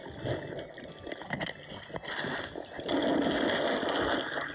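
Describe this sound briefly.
Water gurgling and sloshing as picked up by a submerged camera in a creek, muffled, with many scattered clicks and knocks.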